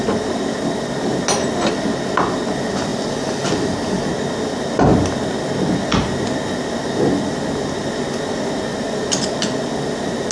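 Scattered metal clicks and clinks as the parts of a Sno-Way snow plow's DC motor are handled by hand while its brushes are worked onto the bearing. The loudest is a heavier knock about four and a half seconds in, and a quick cluster of clicks comes near the end.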